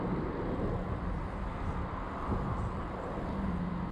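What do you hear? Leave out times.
City street traffic heard from a bicycle riding among cars: steady engine and road noise, with voices now and then.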